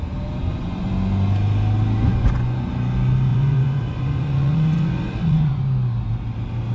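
Nissan 240SX (S14) naturally aspirated four-cylinder heard from inside the cabin, pulling under acceleration through its newly fitted five-speed manual. The engine note climbs in steps, then drops sharply with a gear change about three quarters of the way through.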